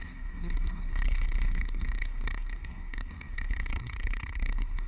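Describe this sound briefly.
Car engine floored for a skid-pad spin.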